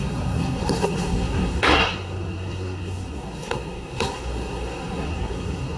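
Tableware during a meal: a few light clicks of utensils against dishes and one louder, short clatter about two seconds in, over a low steady hum.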